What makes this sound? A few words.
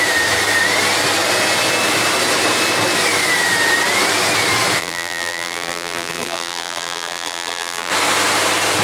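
vacuum cleaner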